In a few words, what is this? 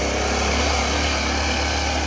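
motorcycle engine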